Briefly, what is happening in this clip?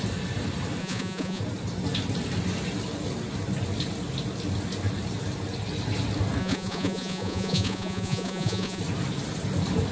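Shower running steadily, water spraying and splashing.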